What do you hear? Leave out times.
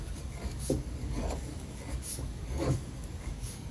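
Felt-tip Sharpie marker drawing small polka dots on paper.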